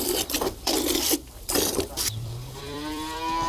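Several bursts of rustling noise with a sharp click about a second in, then a cow in the cowshed starts one long, steady moo about two and a half seconds in that is still going at the end.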